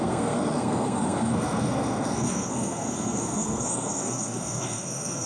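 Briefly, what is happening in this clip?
Tokyo Metro Ginza Line 1000 series subway train running into an underground station and slowing to a stop. A loud rumble of wheels on rail fades as it slows.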